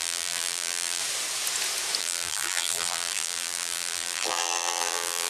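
A fishing float and bait cast onto the water, landing with one short sharp splash about two and a half seconds in, over a faint steady outdoor hiss. A softer rustling noise follows near the end.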